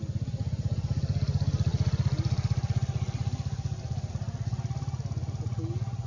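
A motor vehicle's engine running close by, a low, rapidly pulsing rumble that swells for a couple of seconds and then eases.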